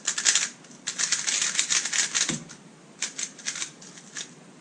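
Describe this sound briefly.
A Thunderclap v3 M magnetic 3x3 speed cube being turned fast: rapid plastic clicking and clacking of the layers in long bursts.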